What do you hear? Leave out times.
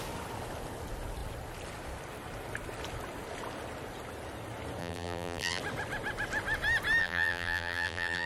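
Birds calling.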